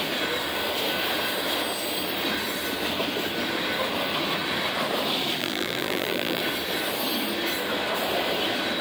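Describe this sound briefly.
Covered hopper cars of a grain train rolling past at steady speed: a continuous rumble and clatter of steel wheels on rail.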